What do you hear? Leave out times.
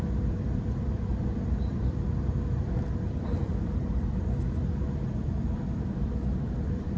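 Interior cabin noise of a Waratah double-deck electric train running along the line: a steady low rumble of wheels on track with a thin steady hum over it.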